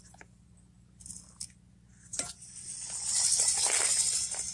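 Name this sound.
RC car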